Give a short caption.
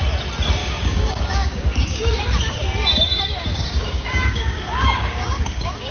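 A basketball being dribbled and bounced on a hardwood court in a large echoing hall.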